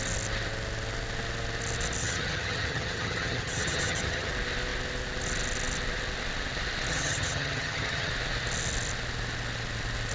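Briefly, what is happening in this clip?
Yamaha XJ6 Diversion's 600 cc inline-four engine running steadily while riding, under a constant low drone of wind and road noise.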